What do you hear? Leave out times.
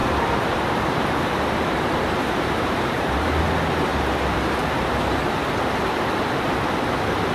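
Mountain river rushing over rapids in a rocky gorge.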